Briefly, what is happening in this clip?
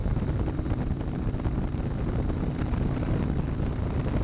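2001 Harley-Davidson Softail Deuce's 88-cubic-inch V-twin running at a steady pace through Vance & Hines baffles while riding on a road, mixed with wind rush on the microphone.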